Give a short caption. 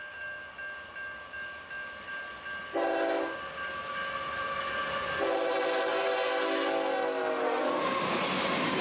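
Freight train passing.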